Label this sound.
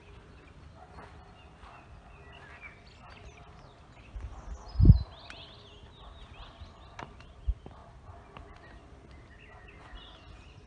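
birds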